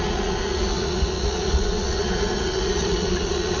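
Electric stand mixer running at a steady speed, its wire whisk beating cake batter in a stainless steel bowl: an even motor hum with a constant tone.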